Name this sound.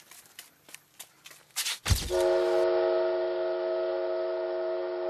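horn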